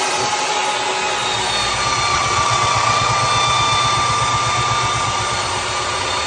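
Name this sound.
belt sander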